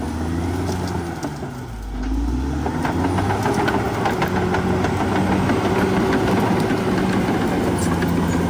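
Caterpillar D6R XL bulldozer's diesel engine working as the dozer pushes through brush, dipping in pitch about one and a half seconds in, then rising and holding steady and louder. Scattered sharp clanks and cracks come through over the engine.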